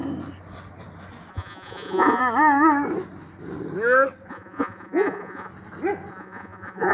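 Kangal shepherd dog whining and yipping. A long wavering whine comes about two seconds in, a sharp rising yelp a second later, then a few short rising yips.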